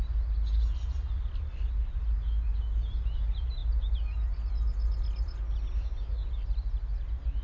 Morasko, Deszczowa Rd. - pre summer ambience